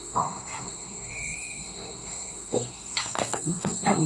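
Steady, high-pitched drone of insects in forest, holding two even high tones. About three and a half seconds in, a few sharp clicks sound over it.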